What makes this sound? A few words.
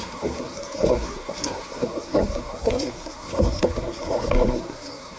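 kayak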